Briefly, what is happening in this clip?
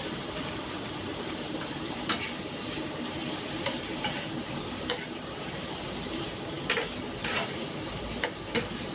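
Shrimp stir-frying in a nonstick frying pan: a steady sizzle, with the spatula scraping and clicking against the pan at irregular intervals as the shrimp are turned.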